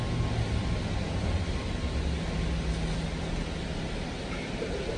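Low, steady rumble of a BART Fleet of the Future train, heard from inside the car as it rolls slowly into a station.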